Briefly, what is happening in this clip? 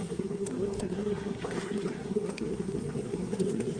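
Pond water splashing and dripping as macaques swim and wade, small scattered splashes over a steady low background noise.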